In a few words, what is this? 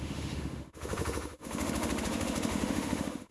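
mechanical rattling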